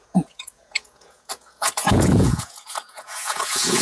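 Newspaper wrapping being slit with a small knife and pulled open, rustling and crinkling, with a few small clicks at first and a loud crumple of paper about halfway through.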